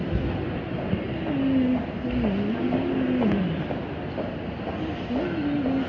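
Fountain jet shooting up and falling back into its pool: a steady rush of water.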